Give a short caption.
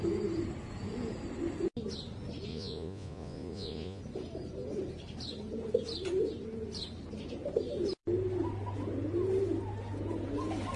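Domestic fancy pigeons cooing over and over, several birds overlapping.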